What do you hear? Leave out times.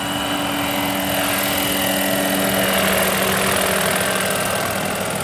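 Radio-controlled scale UH-1 Huey helicopter flying low, its rotor and drive whine running steadily.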